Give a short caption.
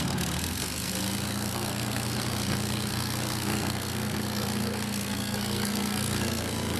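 Velocity XL's piston engine running at low power, driving a new three-bladed carbon-fiber Aero Composites pusher propeller as the aircraft taxis.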